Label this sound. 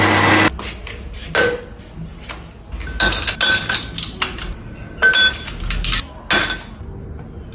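appliance motor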